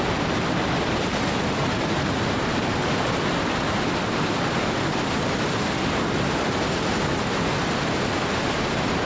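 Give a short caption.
Ocean surf on a beach: a steady rush of breaking waves.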